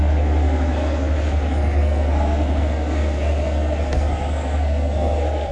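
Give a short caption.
A large diesel engine idling: a steady, deep, even drone that does not rise or fall.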